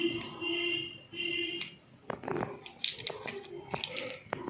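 Plastic lipstick tubes and their cardboard box handled in the hands, giving a series of sharp clicks and rustles. For about the first two seconds a repeated pitched tone sounds in short pulses.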